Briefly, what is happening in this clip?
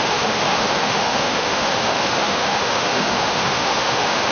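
Stream water pouring over a low rock ledge in small cascades, a steady rushing splash that holds an even level throughout.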